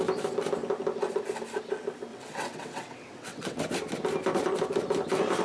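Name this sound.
paintbrush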